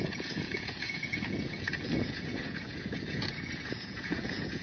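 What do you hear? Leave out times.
Steam traction engine working under load as it pulls a plow.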